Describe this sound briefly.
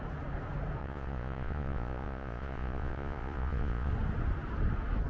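Wind buffeting the microphone.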